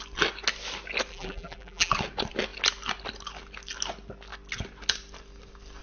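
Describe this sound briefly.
Close-miked chewing of a breaded chicken burger: irregular crunches and wet mouth clicks as the crispy coating and bun are chewed.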